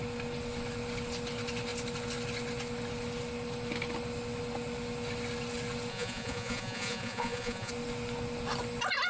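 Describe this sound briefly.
Wet goalkeeper gloves being squeezed and swished by hand in a sink of soapy water: soft sloshing and squelching with small scattered ticks, pushing the water through the latex like a washing machine.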